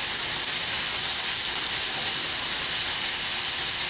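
Food sizzling steadily as it fries in a pan on the stove.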